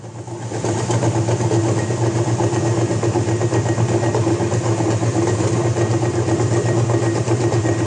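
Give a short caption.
T-MAX GSL-series plastic granulator running steadily, its electric-motor-driven cutting rotor grinding polypropylene sack twine into granules with a constant hum and a gritty cutting noise.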